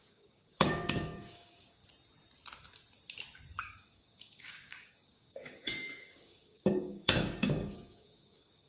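Eggs being cracked against the rim of a glass mixing bowl. Sharp taps with a brief glassy ring come about a second in and twice in quick succession around seven and a half seconds, with fainter clicks and clinks of shell and glass between.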